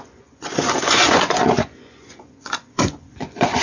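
Cardboard box and packaging crinkling and rustling by hand as a wrapped item is pulled out: a long rustle about a second in, then a few short crinkles near the end.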